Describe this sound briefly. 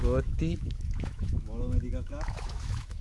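A man talking in short phrases over a steady low rumble of wind on the microphone.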